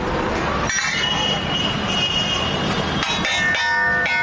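Busy street traffic with vehicle horns honking over a steady noisy din. One high horn is held from about a second in, and several horns overlap near the end.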